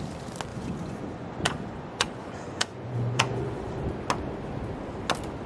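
Seven sharp, irregular blows of a hand tool striking wood, about one a second, over a steady background of wind.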